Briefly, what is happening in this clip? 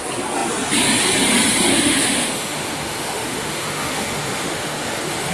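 Water of a small waterfall rushing and splashing steadily over rocks.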